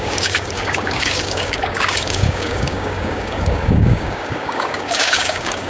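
Shallow muddy water splashing as a caught fish is held in it by hand: short spells of splashing near the start, about two seconds in and about five seconds in, with a dull thump near the middle.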